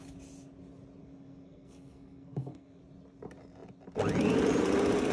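Electric hand mixer switching on about three and a half seconds in, its motor whirring up and then running steadily as the beaters whip cream with vanilla sugar. Before it starts, a faint steady hum and a couple of light knocks.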